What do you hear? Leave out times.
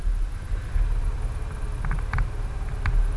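Honda DN-01 motorcycle's V-twin engine running while riding, over a constant low rumble of wind on the camera's microphone.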